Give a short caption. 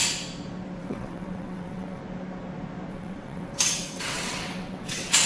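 9mm Springfield pistol dry-firing an iTarget laser training cartridge.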